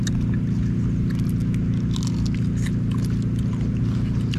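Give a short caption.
Grilled mantis shrimp being peeled and eaten: many small irregular cracks and crunches of shell being broken and chewed, over a steady low hum.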